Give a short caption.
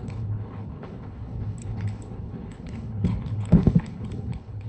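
Scattered light clicks and taps from a wireless laser mouse being clicked and moved.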